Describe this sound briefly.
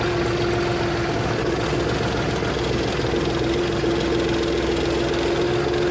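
John Deere tractor's diesel engine running steadily.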